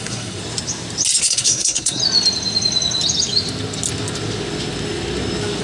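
Metal hand tools, a ring wrench and a feeler gauge, clinking against each other and the rocker-arm gear during a valve clearance adjustment. There is a quick run of sharp clinks about a second in, then a thin high ringing tone for about a second and a half, over a steady low rumble.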